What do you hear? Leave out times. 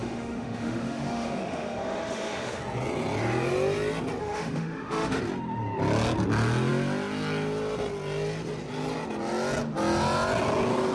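Pickup truck doing a burnout: the engine revs up and falls back again and again while the spinning tires squeal.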